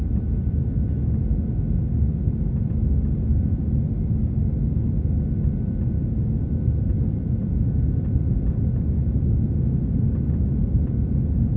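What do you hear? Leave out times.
Cabin noise of a Boeing 737-800 climbing after take-off: the steady low rumble of its CFM56 engines and the airflow past the fuselage, with a faint steady high whine above it.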